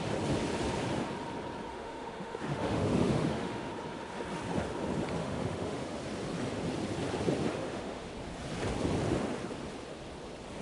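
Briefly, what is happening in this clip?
Ocean surf.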